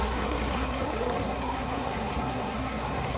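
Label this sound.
diesel engine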